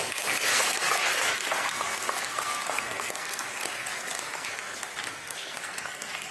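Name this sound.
applause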